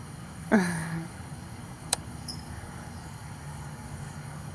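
A person's brief exclamation about a second in, falling steeply in pitch and then held low, over a steady low background hum. A single sharp click follows about a second later, with a few faint, short high chirps.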